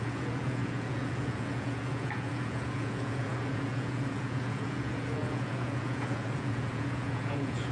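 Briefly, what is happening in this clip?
A steady low mechanical hum with an even hiss, like a kitchen ventilation fan, with a few faint knife taps on a cutting board as boiled potatoes are cut into chunks.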